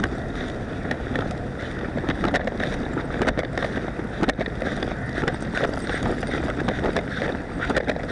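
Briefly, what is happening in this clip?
Loud, steady rushing noise crowded with frequent small clicks and crackles, typical of wind and handling on a small action camera's microphone.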